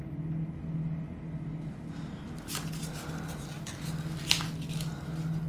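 A low steady hum that swells and fades about once a second, with a soft click about two and a half seconds in and a sharper click about four and a half seconds in.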